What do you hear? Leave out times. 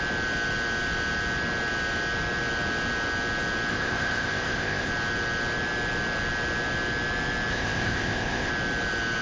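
Electric motor and propeller of a battery-powered radio-controlled FPV plane, heard loud from its onboard camera as a steady high whine over rushing wind noise.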